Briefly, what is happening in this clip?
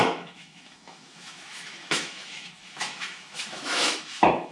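Handling noise as a plastic funnel is set into a scooter's fuel filler and taken out again.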